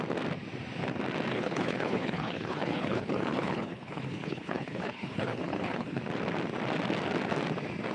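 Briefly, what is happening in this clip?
Boeing 737-800's CFM56 jet engines at takeoff thrust during the takeoff roll, a steady rushing noise, mixed with wind buffeting the microphone.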